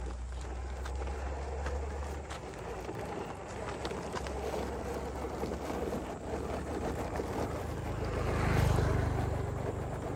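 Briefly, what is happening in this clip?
Scale RC crawler truck driving over loose rocks and gravel: tyres crunching and scraping.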